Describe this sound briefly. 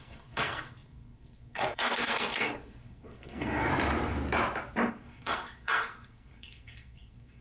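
Toiletry bottles and containers being handled on a bathroom counter: a string of sharp knocks and clacks as they are picked up and set down.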